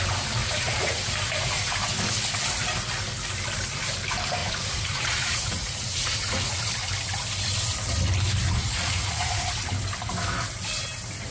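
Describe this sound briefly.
Water spraying steadily from a handheld shower head, rinsing a wet cat in a basin and splashing into the water below.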